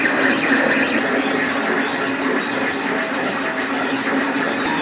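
FDM 3D printer running a print: the steady whir of its stepper motors and the print-head cooling fans.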